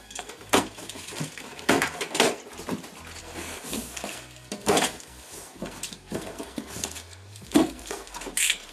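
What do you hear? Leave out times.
Packing tape on a large cardboard box being slit with a box cutter and peeled off, an irregular run of crackling rips and scrapes as the tape and cardboard flaps are worked open.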